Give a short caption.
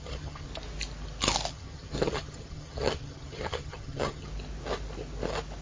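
Raw cucumber being bitten and chewed close to the microphone.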